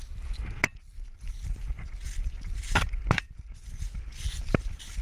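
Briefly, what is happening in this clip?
A beagle moving through dry grass and leaves, heard from a camera on her chest harness: a steady low rumble of footfalls and body movement against the mount, a rustle of grass, and a few sharp clicks.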